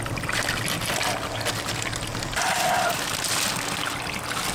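Water trickling into an aquaponics grow bed of lava rock, with a few light clicks of the rock as a plant is pressed in by hand.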